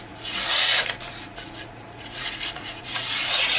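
A high-carbon steel Mastermyr forest knife slicing through a sheet of printer paper in two strokes: a short, louder swish about half a second in, then a longer one near the end. It is a paper-cut sharpness test, and the edge proves decent.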